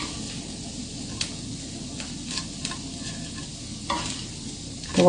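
Thin beef slices frying in a little cooking oil, a steady low sizzle. A few light clicks of chopsticks against a plate come as the cooked pieces are laid out.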